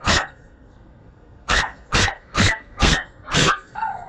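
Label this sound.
dog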